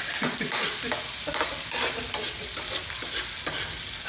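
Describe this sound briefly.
Metal spatula clinking and scraping against a metal wok as vegetables are stir-fried in hot oil, over a steady sizzle.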